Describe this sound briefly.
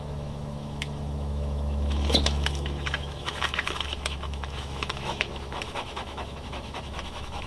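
Transfer tape being peeled slowly back off a freshly applied vinyl decal.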